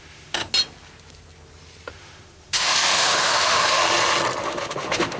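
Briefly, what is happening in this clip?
Small metallic clicks and taps as a tin can is handled over a pot.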